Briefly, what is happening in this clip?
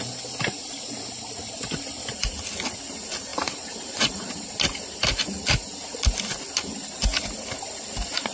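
A steady high hiss with scattered sharp knocks.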